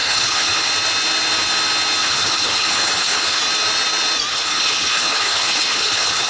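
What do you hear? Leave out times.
Cordless drill turning a carbide-tipped annular cutter through a steel plate.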